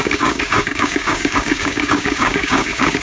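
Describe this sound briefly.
Handwritten paper name slips being shaken and stirred inside a plastic bucket.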